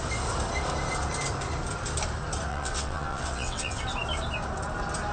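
Outdoor market background: a steady low rumble with caged birds chirping, a cluster of short chirps about three and a half seconds in.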